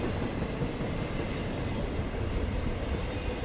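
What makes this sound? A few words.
freight train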